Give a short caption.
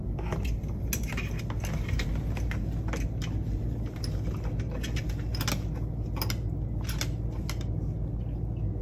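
Scattered light clicks and taps, irregular and faint: a Moluccan cockatoo's claws on the wooden perch and floor among plastic toys.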